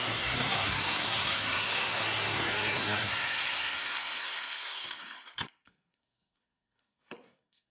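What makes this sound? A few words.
reciprocating saw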